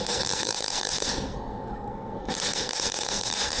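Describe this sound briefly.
MIG welder arc crackling as a rosette (plug) weld is laid through a drilled hole in a replacement roof panel into the cab metal beneath, argon-shielded. Two bursts of welding.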